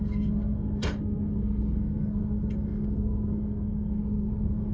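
Northern Class 158 diesel multiple unit heard from inside the carriage: a steady engine drone with a constant tone over a low rumble, and a single sharp click about a second in.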